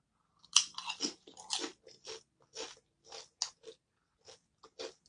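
Spicy sweet chili tortilla chips being bitten and chewed: a string of short, crisp crunches at an uneven pace, starting a little under a second in.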